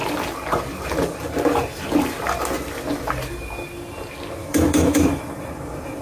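A steel spoon stirring and scraping through kheer in a stainless steel pan, with small scattered clinks, then three quick, loud metal clinks of the spoon against the pan about four and a half seconds in. The stirring dissolves the freshly added sugar and keeps the milk from catching on the bottom.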